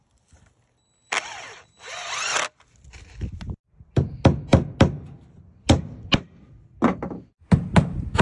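A cordless drill runs in two short bursts, driving screws into a wooden frame. After that, a hammer strikes wood about a dozen times in quick groups of two or three.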